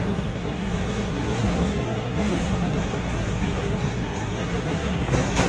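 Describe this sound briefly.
Bombardier T1 subway train running at speed, heard from inside the car: steady wheel-on-rail noise under a constant motor hum.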